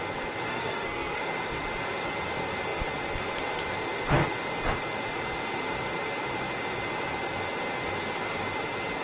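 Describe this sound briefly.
Shop-Vac wet/dry vacuum switching on and running steadily, with a thin high motor whine over the rush of air through the hose. There are a few brief knocks and rattles in the hose along the way.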